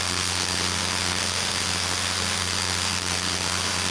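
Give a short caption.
A 450-size electric RC helicopter in flight, its rotor and brushless motor making a steady hum with a high whine, under heavy hiss from the analog video link's audio.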